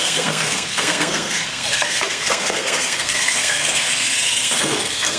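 Radio-controlled monster trucks racing on a concrete floor: a whining electric drive that rises and falls in pitch, with tyre noise and clatter as they cross the ramps.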